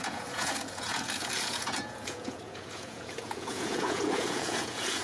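Scattered knocks and clatter of gear being shifted about in a car's boot. About three and a half seconds in, a rougher wet stretch follows, like boots squelching in mud.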